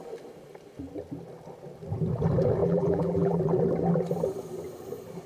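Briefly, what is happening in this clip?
Underwater recording of a scuba diver breathing through a regulator.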